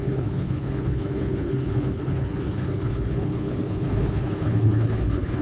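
Motors and propellers of a 7-inch FPV quadcopter in cruising flight: a steady low hum that swells briefly about four and a half seconds in.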